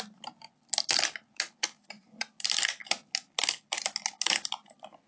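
Irregular light clicks and taps of hard plastic and metal from hands working on an open laptop and its screen assembly, with a faint steady hum underneath.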